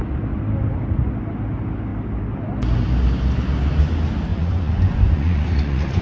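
Wind rumbling on the microphone over open water, then after a cut about two and a half seconds in, outdoor street ambience with vehicle traffic and a few faint clicks near the end.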